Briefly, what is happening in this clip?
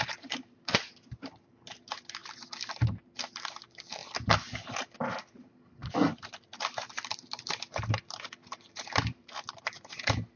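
Foil packs of NRL Elite trading cards being torn open and the cards handled: wrapper crinkling and card rustling.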